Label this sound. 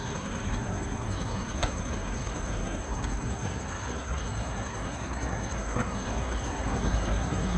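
insects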